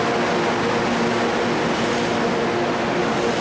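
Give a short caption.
Class 92 electric locomotive drawing a freight train slowly past, its traction equipment giving a steady hum of several held tones over the rumble of the train. It grows louder as the locomotive comes closer.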